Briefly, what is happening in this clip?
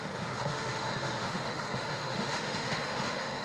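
Electroputere LDE2100 (060-DA) diesel locomotive's Sulzer engine running as the locomotive shunts slowly.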